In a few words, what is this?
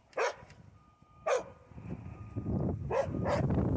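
dog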